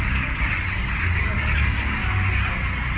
NEW BORN, Prishtinë - Prishtina Crows
The city is famous for its crows. They also gather in the city center in the early evening and determine the sound sphere.
Komuna e Prishtinës / Opština Priština, Kosova / Kosovo